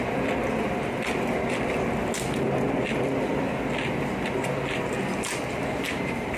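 Close-miked chewing and biting on raw leafy greens: short crisp clicks and crackles scattered through, over a steady background noise.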